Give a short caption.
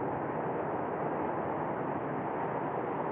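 Angara-1.2PP rocket's RD-191 first-stage engine at liftoff.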